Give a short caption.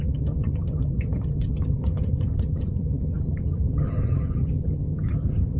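Car engine idling, heard from inside the cabin as a steady low hum, with scattered small clicks from handling a glass bottle and sipping and swallowing a drink.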